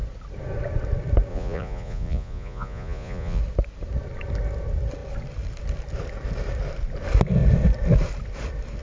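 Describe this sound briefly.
Underwater sound from a camera held below the surface while snorkeling: a muffled low rumble of moving water with many scattered clicks and knocks and a faint steady hum of several tones.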